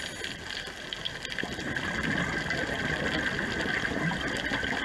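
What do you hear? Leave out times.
Scuba diver breathing underwater through a regulator.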